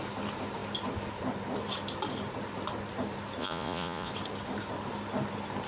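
Wire whisk stirring thick cake batter in a ceramic bowl, with scattered light clicks as the wires tap the side of the bowl, over a faint steady hum.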